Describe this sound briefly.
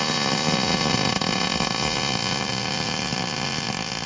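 MIG welding arc on the steel tube of a roll-cage anti-intrusion bar.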